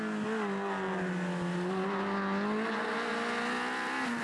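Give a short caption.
Peugeot 205 GTI rally car's four-cylinder engine driven hard, its revs rising and falling again and again through gear changes and braking for tight turns.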